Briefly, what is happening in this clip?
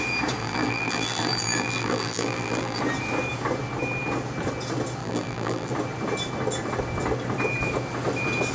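Kobelco SK350 crawler excavator travelling at top speed.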